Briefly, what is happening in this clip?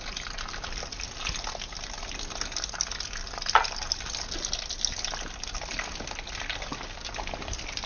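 Water running from bamboo spouts into a stone shrine purification basin (temizuya), a steady splashing trickle, with a few light knocks.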